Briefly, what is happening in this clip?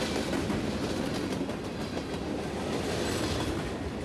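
Freight cars rolling past close by: a steady rumble of steel wheels on the rails, with repeated clicking as the wheels cross rail joints and a faint high squeal from the wheels.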